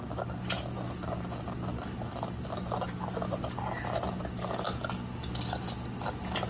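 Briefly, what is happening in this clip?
Small dog gnawing a rubber chew toy: irregular clicks and crunches of teeth working the rubber.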